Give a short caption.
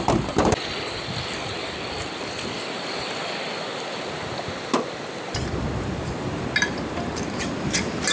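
Glass jars clinking and knocking against one another and a metal tray as they are handled and packed with seafood masala.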